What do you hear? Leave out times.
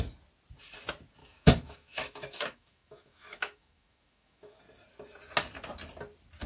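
Scattered clicks, knocks and metal clattering as a steel desktop computer case is pried at and taken apart by hand and with pliers.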